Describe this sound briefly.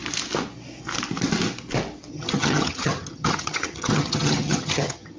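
Oreo cookies being crushed inside a plastic zip-lock bag with a wooden rolling pin: the bag crinkles and the cookies crack in irregular bursts with sharp clicks.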